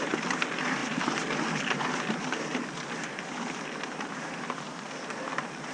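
Mountain bike rolling fast over a gravel and rock trail: tyres crunching on loose stones, with frequent sharp clicks and rattles from the bike.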